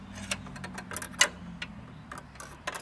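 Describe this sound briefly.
Metal tool clicking and scraping against the terminals of a microwave oven's high-voltage capacitor and the steel chassis as the terminals are shorted. There is no snap of a discharge: the capacitor seems already discharged.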